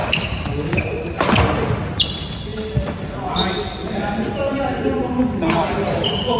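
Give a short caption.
Badminton doubles rally on a wooden court.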